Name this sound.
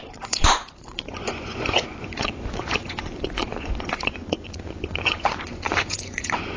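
chewing gum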